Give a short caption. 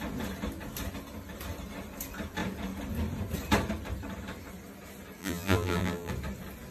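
Irregular knocks and scrapes on a plastic shower tray as a monitor lizard wrestles a fish it is swallowing, over a low steady hum.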